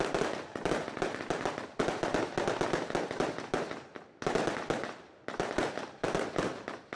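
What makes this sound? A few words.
fireworks battery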